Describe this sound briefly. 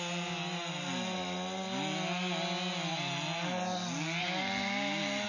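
Two gas chainsaws running at once, cutting into thick river ice.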